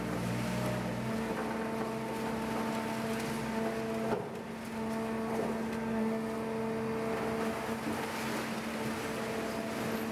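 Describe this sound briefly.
Hydraulic scrap baler running with a steady machine hum while metal scrap clatters into its hopper from a grapple.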